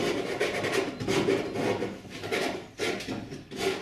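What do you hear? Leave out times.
A steel painting knife scraping and smearing oil paint across a stretched canvas in a series of short strokes with brief pauses between them, blending the sky colours into smooth gradients.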